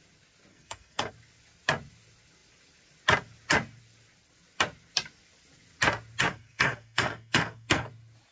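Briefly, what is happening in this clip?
Repeated hard blows of a tool on wood, coming in short runs.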